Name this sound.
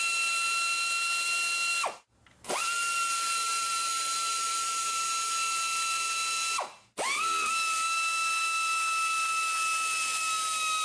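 air ratchet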